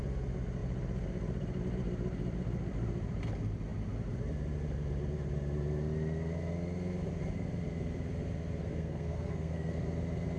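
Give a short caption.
Sport bike's engine running at highway speed under heavy wind and road rush.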